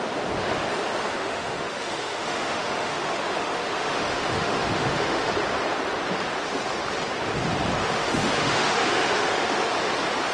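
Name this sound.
sea waves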